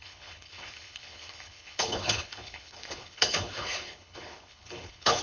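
Chicken pieces sizzling in a stainless steel saucepan and being stirred with a metal spoon, in three short bursts over a faint background.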